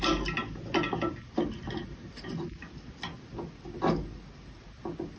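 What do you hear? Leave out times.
Light, irregular clicks and knocks of hollow bamboo tubes tapping against each other and the bamboo frame as a bamboo xylophone's pieces are handled and hooked into place, a few of the taps ringing briefly.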